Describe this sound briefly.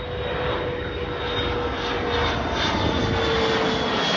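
Bombardier CRJ regional jet's two rear-mounted turbofans at climb-out power as it passes overhead.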